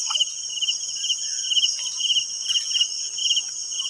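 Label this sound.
insect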